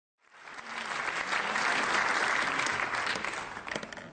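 Audience applauding: the clapping starts about half a second in, swells, then dies away to a few scattered claps near the end.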